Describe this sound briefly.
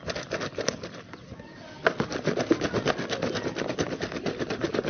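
Plastic bottle packed with chopped peels and water being shaken by hand to mix them: a few scattered knocks.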